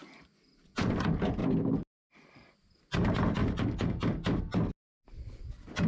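Rapid repeated thuds of a hard blunt tool smashing a zip-top bag of Doritos on a wooden cutting board, crushing the chips into crumbs. The blows come in three runs of about five a second, with short breaks between.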